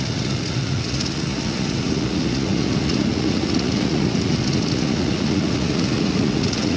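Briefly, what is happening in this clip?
Jet airliner's engines and wheels heard from inside the cabin during the landing roll on a wet runway.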